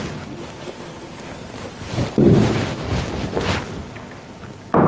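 Two knocks of objects set down on a cloth-covered table, about two and a half seconds apart, with faint handling and shuffling between them.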